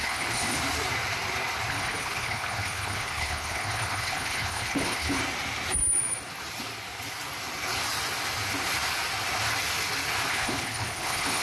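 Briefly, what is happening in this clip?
Marinated chicken sizzling in hot oil with onion and tomato in a steel pressure cooker, a steady hiss. A steel ladle stirring scrapes and knocks against the pot now and then.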